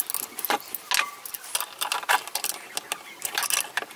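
Irregular small metallic clicks and taps of a nut driver on the screws and washers of a Mobylette moped's magneto stator plate as the ignition coil screws are tightened and fiddled with by hand.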